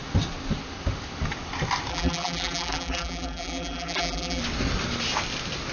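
Scattered light clicks and taps of small parts and tools being handled on a workbench, with one sharper click about four seconds in.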